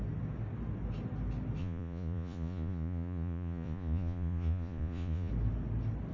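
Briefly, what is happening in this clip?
Brush pen tip drawing strokes across paper, writing Chinese characters: short, faint, scratchy strokes coming and going over a low steady hum.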